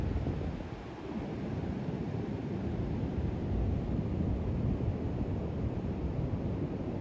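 Ocean surf breaking and washing up a sandy beach, with wind rumbling on the microphone.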